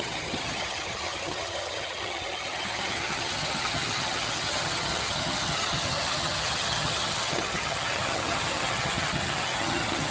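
Water pouring over a low concrete weir: a steady rush that grows a little louder about three seconds in.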